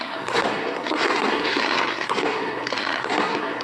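Aerial fireworks shells bursting: about eight sharp bangs, several coming in quick pairs about a sixth of a second apart, over a steady background noise.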